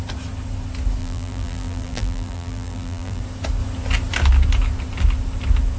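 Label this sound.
computer keyboard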